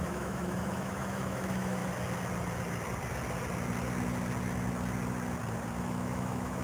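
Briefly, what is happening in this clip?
Electric motors and propellers of a small quadcopter in flight, a steady buzzing hum whose pitch shifts slightly a few times as the motors adjust speed.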